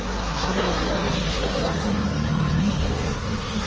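A motor vehicle's engine running, getting louder toward the middle and easing off near the end.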